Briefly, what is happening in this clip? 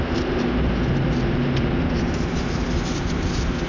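Steady hum and rush of an electric box fan running, with a few brief scrapes and clicks of a utility knife cutting cardboard on a concrete floor.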